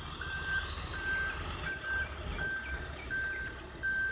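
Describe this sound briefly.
Box truck's reversing alarm beeping at a steady, even rate as the truck backs up, over the low rumble of its engine. There are bursts of rushing noise.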